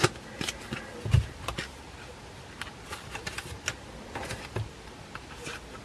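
Photocards being slid into the plastic pocket sleeves of a binder page: faint, scattered clicks, ticks and rustles of card and plastic, with a soft thud about a second in.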